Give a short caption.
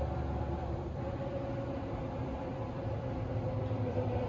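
Mercedes-Benz Citaro city bus heard from inside the cabin while driving: an unusually loud axle whine over the low drone of its OM906hLA six-cylinder diesel.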